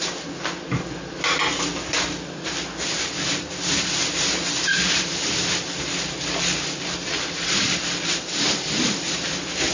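Plastic-wrapped cardboard box being handled and wiped down: plastic rustling and rubbing, with scattered knocks and scrapes.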